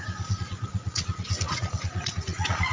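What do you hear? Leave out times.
Chickens clucking and crowing faintly, with a few sharp clicks and a low, rapid, steady throbbing underneath.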